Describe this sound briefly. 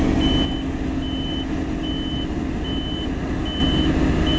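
Heavy diesel engine running steadily while a vehicle's reversing alarm beeps over and over at an even pace.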